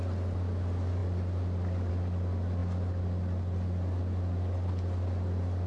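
Steady low hum of the ferry Azalea Maru's engine machinery, heard from on deck, with a fainter higher tone that comes and goes over it.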